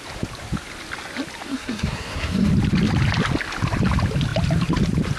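Water splashing and sloshing as a seine net full of vendace is hauled in by hand through the water, growing louder about two seconds in, with scattered small knocks and splashes.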